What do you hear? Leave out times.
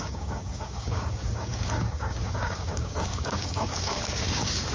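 Golden retriever panting with quick, repeated breaths while swimming in a pond.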